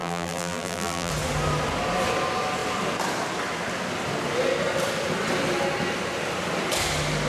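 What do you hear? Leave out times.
Voices of players and spectators echoing in a large indoor sports hall.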